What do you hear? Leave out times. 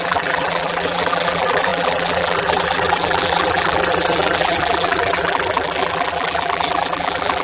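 Diesel engine of a 2008 Hyundai Universe coach idling steadily, heard up close at the open rear engine compartment.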